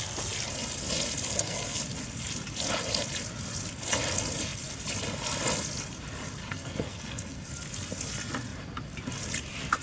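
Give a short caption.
Water sprinkling from a plastic watering can's rose onto loose soil and young plants.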